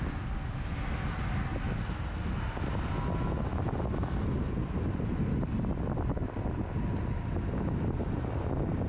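Wind buffeting a helmet-mounted camera microphone while riding a Sur Ron Light Bee X electric dirt bike: a steady, low rumbling rush with no engine note.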